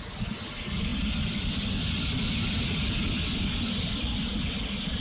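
Onboard sound of the 70 mm electric ducted fan on an E-flite F-16 RC jet in flight: a loud, steady rushing fan noise with a low rumble of wind buffeting the airframe and camera. It grows louder about a second in and eases slightly near the end.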